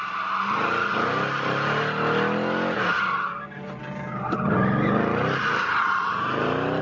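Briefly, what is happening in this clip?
Chevrolet Camaro drifting on a track, heard from inside the cabin: its tyres squeal in long stretches with a few short breaks, while the engine revs rise and fall.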